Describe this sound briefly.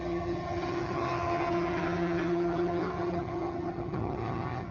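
Racing motorcycle engines running at high revs on the circuit.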